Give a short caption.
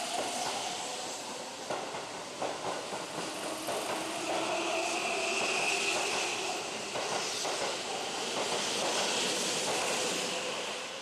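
Keihan 7000-series electric train moving off and passing close by. Its traction motor whine climbs in pitch as it gathers speed, growing louder, with the wheels clicking over rail joints as the cars go by.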